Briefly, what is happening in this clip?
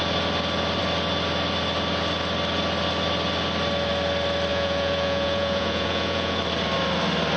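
Tracked skid steer's engine running steadily with its Fecon hydraulic forestry mulcher drum spinning free, a steady whine over the engine drone.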